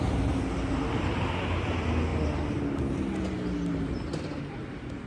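Road traffic: steady tyre and engine noise of cars on a road, with one vehicle passing about one and a half seconds in and the noise easing off toward the end.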